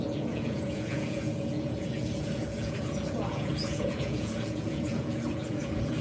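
Tap water running steadily into a sink, with a steady hum under the flow.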